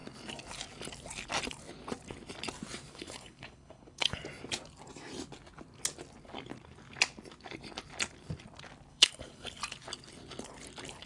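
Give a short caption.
Close-miked chewing and wet mouth sounds of eating butter chicken and rice, with many sharp clicks and smacks.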